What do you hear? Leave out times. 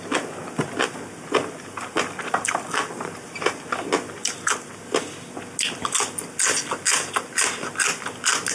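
Close-miked eating: crisp food being bitten and chewed, a run of many short crunches.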